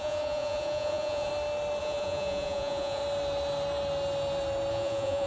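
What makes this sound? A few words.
commentator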